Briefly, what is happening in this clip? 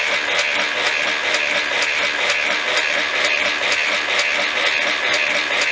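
Battery-powered motor and noisemaker of a 1968 Mattel Major Matt Mason Firebolt Space Cannon toy running, driving its spinning radar dish: a rapid, even clatter of clicks over a steady whir.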